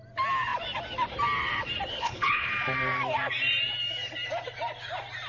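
A very high-pitched, squeaky voice squealing and crying out, with one call held for about a second near the middle, mixed with laughter.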